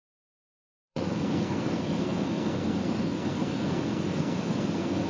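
Float plane cabin noise in flight: a loud, steady drone of engine and propeller with rushing air. It cuts in suddenly about a second in, after silence.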